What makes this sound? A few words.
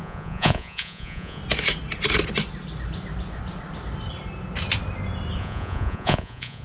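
air rifle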